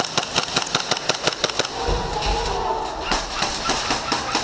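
Airsoft gun firing on full auto: rapid sharp cracks at about ten shots a second. The firing stops about two seconds in, a low rumble fills roughly a second, then the rapid fire resumes.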